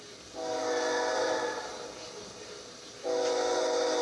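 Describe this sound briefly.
Air horn of a BNSF GE ES44AC locomotive approaching on a grain train.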